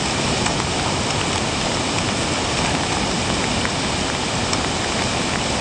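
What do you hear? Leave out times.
A creek in flood, its muddy whitewater rushing steadily over rocks and debris.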